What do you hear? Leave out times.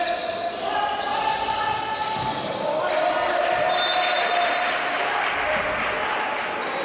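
Basketball dribbled on a hardwood court during live play, with indistinct voices of players and people courtside echoing in a large sports hall.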